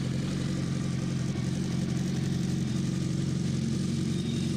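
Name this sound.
motorcycle exhaust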